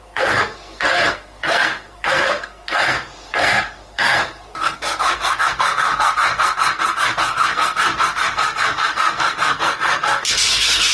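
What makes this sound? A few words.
file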